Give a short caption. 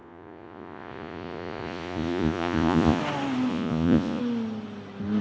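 McLaren Artura GT4 test car's 3.0-litre twin-turbo V6 at full throttle, growing louder as it closes in and dropping in pitch as it passes at speed.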